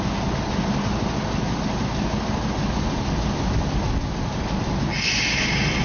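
Small red shunting locomotive moving slowly along the station track with a steady low rumble. A short burst of hissing comes in about four and a half seconds in.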